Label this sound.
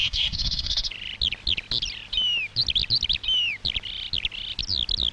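bird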